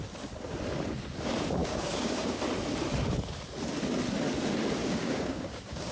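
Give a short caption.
Wind buffeting a phone's microphone at speed, mixed with the hiss and scrape of snowboard edges on packed snow, surging with each turn.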